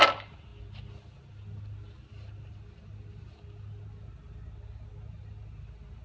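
A brief loud rustle of handling a moment in, as a small plastic parts bag goes into the cardboard box, then a steady low mechanical hum in the background.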